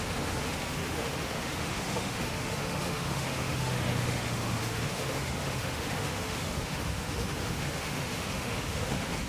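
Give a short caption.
Steady running water in a garden pond, an even splashing rush.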